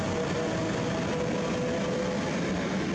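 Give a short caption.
EP05 electric locomotive hauling a train of passenger coaches passing at speed.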